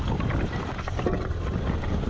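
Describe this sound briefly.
BMW F800GS parallel-twin engine running at low speed over a loose rocky trail, with stones and gravel clattering under the tyres.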